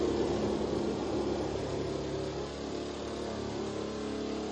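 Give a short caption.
Parkside electric nibbler running steadily, its punch chewing through the van's metal side panel as it cuts along the marked line.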